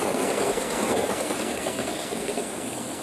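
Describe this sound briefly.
Model train of a steam locomotive and a long rake of coaches running on garden railway track, its wheels rumbling and clicking over the rails. It is loudest as it passes close.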